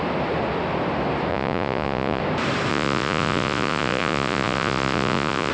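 Water rushing steadily through a stone-vaulted river culvert, a dense even noise with no distinct events. It turns a little brighter and hissier about two and a half seconds in.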